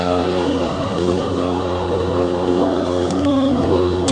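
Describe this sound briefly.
Mowrator S1 remote-controlled battery lawn mower running as it cuts grass. Its spinning blade and motor make a steady hum with a rushing of air and clippings.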